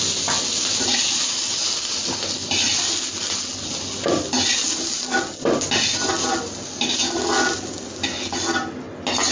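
Capsicum and onion pieces sizzling in hot oil in a kadai while a metal spatula scrapes them out into a steel bowl, with a few sharp clinks of spatula on metal. The sizzle fades near the end as the pan is emptied.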